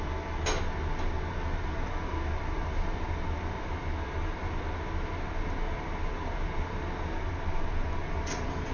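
Toshiba passenger elevator car travelling up one floor, with a steady low hum of the ride. There is a short click about half a second in, and sharper clicks near the end as the car arrives and the doors begin to open.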